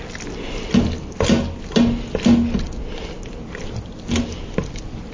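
A spatula stirring shredded chicken and melted cheese in a stainless steel Instant Pot inner pot. About five faint, short squelches and taps against the pot are spread over a few seconds.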